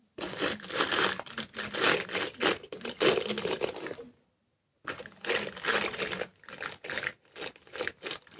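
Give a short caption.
Wire brush bristles scraping against the fabric of striped ballet flats, scuffing the shoes.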